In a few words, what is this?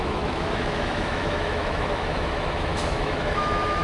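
backup alarm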